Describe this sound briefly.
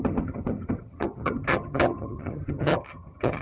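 Electric livestock clippers humming as they shave a goat's tail, with loud clattering knocks from handling.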